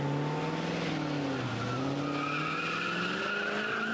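Dodge Charger revving hard while spinning its rear tires in a burnout and donut. The engine note dips about halfway through and then climbs again, and the tires squeal steadily through the second half.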